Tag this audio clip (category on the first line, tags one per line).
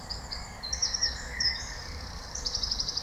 Soundscapes > Nature
raspberry-pi
meadow
alice-holt-forest
phenological-recording
field-recording
nature
soundscape
natural-soundscape